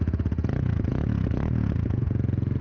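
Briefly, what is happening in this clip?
Dukare DK250R dirt bike's engine running.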